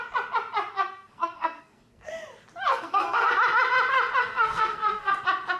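A woman laughing heartily in quick, rapid pulses: a short run of laughter, a brief pause, then a longer, louder fit of laughing from about two and a half seconds in.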